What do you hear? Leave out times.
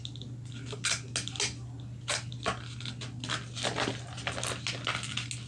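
Wrapping paper crinkling and rustling as it is handled and folded around a present, in irregular bursts with short pauses and a few sharp crackles.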